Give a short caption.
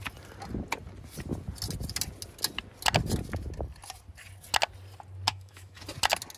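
Irregular small clicks, clinks and rubbing from hand work on an engine: spark plug wire boots pushed onto the plugs and tools handled. A steady low hum runs underneath.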